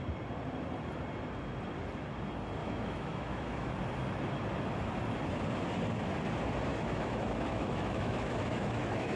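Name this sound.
traffic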